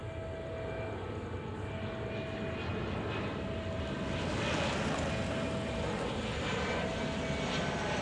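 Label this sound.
train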